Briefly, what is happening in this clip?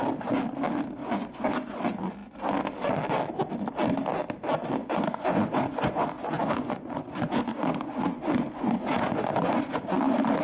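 Glossy slime being mixed and worked: a steady run of sticky clicks, pops and crackles.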